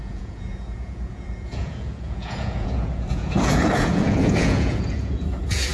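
Boxcars of a freight train starting to roll. A low rumble builds, then loud clanking comes in about three and a half seconds in as the slack runs through the couplers, and a high-pitched screech from the moving train starts near the end.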